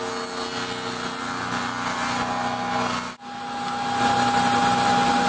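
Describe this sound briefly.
Table saw fitted with a 1/4-inch dado blade stack, running with a steady hum and a high, even tone.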